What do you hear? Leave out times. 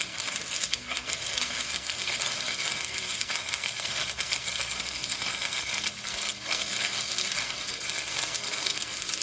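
Stick (SMAW) welding arc crackling steadily as a vertical-up bead is run, on a 6010 electrode at about 85 amps.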